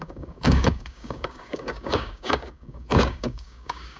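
Plastic trim clips of a 2013 Toyota Sienna's center-console cup holder panel being pried up with a plastic trim tool: a few sharp clacks and knocks, the loudest about two-thirds of a second in and about three seconds in.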